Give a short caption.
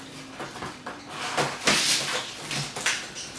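Hands working at the top of a cardboard box, picking and scraping at its tape and flaps: a run of scratchy rustles.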